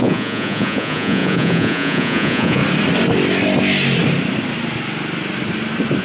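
A motorcycle engine running as it passes, rising to its loudest between three and four seconds in and then fading, over steady outdoor background noise.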